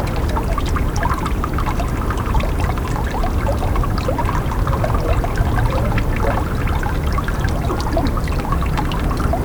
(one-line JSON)
{"title": "berlin: landwehrkanal - the city, the country & me: landwehrkanal", "date": "2013-01-28 16:37:00", "description": "melt water runs down into landwehrkanal\nthe city, the country & me: january 28, 2013", "latitude": "52.49", "longitude": "13.44", "timezone": "Europe/Berlin"}